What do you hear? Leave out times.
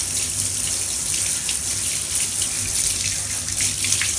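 Handheld shower head spraying water onto a 1/16 RC buggy's chassis in a bathtub, washing the dirt off it.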